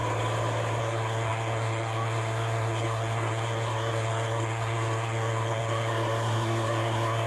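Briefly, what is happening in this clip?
Rice combine harvester on crawler tracks running: a steady diesel engine drone with machinery hum as it drives slowly.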